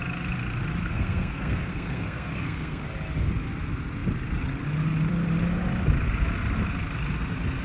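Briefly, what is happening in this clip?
Race car engines being driven hard around a circuit, heard from trackside.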